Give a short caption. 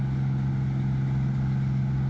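New Holland 8060 combine harvester running with a steady, even engine drone as it harvests rice.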